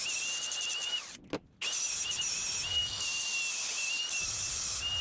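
Angle grinder grinding down cracks in a steel mounting tab to prepare it for welding: a steady high whine over a gritty hiss. It stops briefly about a second in, then starts again.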